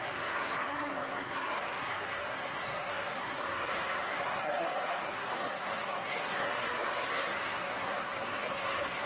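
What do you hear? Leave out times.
Ice hockey play in an indoor arena: skates scraping the ice and sticks and puck clacking in short bursts over a steady hum.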